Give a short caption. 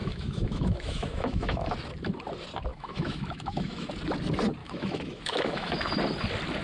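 Fishing net being pulled in by hand over the side of a small boat: irregular rustles and knocks of the mesh and its gear against the hull.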